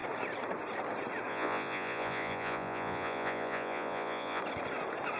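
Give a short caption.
Small electric gearmotors of a homemade RC car (two Tamiya 4-speed Power Gearbox HE units geared 74:1) running steadily as it drives over stones, with scattered crackles from the tyres on rock and grit.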